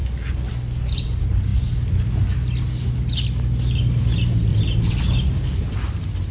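Small birds chirping in short, repeated calls over a steady low rumble.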